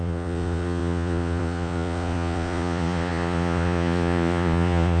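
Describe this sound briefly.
Tractor engine running at a steady speed during barn scraping.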